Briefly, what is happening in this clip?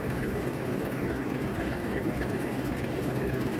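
Tea-processing machinery running in the factory: a loud, steady mechanical hum with a low drone underneath.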